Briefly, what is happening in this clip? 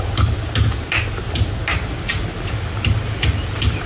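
Thick ponnanganni keerai kootu bubbling in a clay pot.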